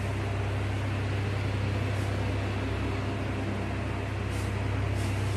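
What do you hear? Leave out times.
Steady low electrical hum with even hiss: room background noise. A few faint, brief scratchy sounds come through it.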